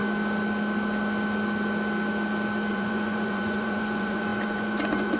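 Steady electrical mains hum with a fainter high whine above it, and a few light clicks about four and a half seconds in.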